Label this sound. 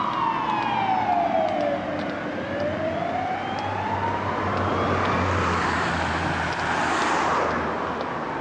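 fire engine siren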